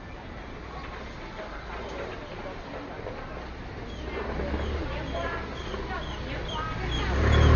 New Taipei City, Taiwan - Traditional markets